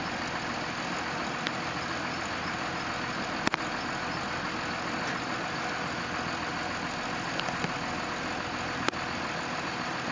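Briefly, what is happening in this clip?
John Deere tractors' diesel engines running steadily at low revs.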